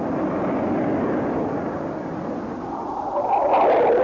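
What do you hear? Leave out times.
Jet fighters flying past in formation.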